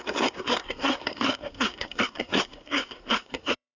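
Crunchy chewing: crisp food being chewed with open, crackling bites, about four crunches a second, stopping shortly before the end.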